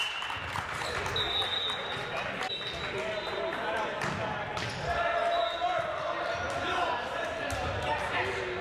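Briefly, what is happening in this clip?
Volleyball play in a large reverberant gymnasium: players' voices calling and talking, with balls hitting hands and bouncing on the hardwood floor as repeated sharp knocks. A few short, high squeaks of sneakers on the floor.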